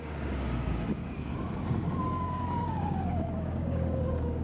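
Snowmobile under way on a snow trail, its engine and drive running with a steady drone, and a whine that drops steadily in pitch through the middle as it eases off.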